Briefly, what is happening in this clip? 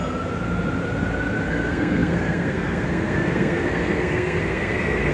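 Tokyu 8500 series subway train running, heard from inside the car.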